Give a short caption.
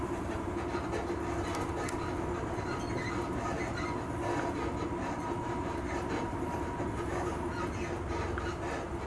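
A train running at a steady speed: a continuous rumble with a steady hum over it.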